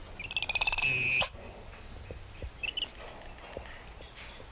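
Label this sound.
animal call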